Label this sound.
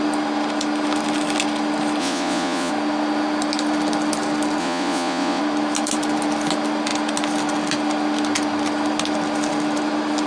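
screwdriver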